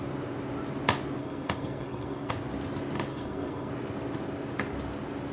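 Computer keyboard being typed on: a few separate keystrokes with a quicker run of taps a little past the middle.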